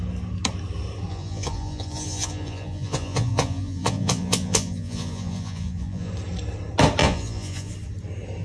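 Trading cards and plastic penny sleeves being handled: scattered small clicks and rustles, a quick run of clicks around four to five seconds in, and a sharp double knock about seven seconds in, over a steady low hum.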